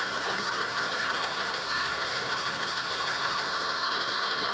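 Model steam locomotive running past with its onboard sound playing a steady steam hiss, over faint crowd chatter.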